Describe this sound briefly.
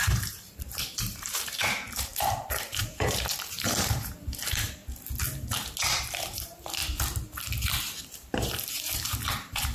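Wooden spoon stirring and scraping a stiff durum-wheat dough in a glass bowl: irregular scrapes, squishes and knocks against the glass as the last water is worked into the dough.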